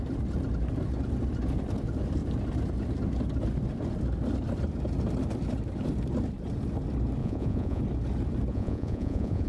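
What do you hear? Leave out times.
Steady low rumble of a vehicle driving on a rough, unpaved gravel road: engine and tyre noise heard from inside the cab.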